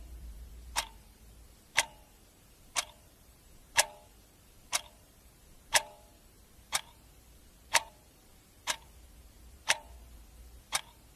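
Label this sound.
clock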